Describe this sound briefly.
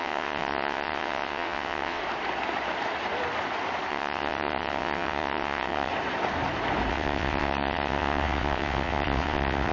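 Steady rush of water churning and foaming as it pours into a pond.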